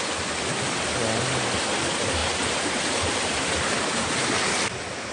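Shallow mountain stream rushing over rocks in a steady wash of water noise. About four and a half seconds in it suddenly turns quieter and duller.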